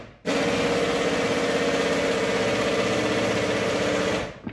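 Power drill spinning the input shaft of a car gearbox, a loud steady whir of the motor and the turning gears. It stops at the start, runs again from about half a second in, and cuts off near the end.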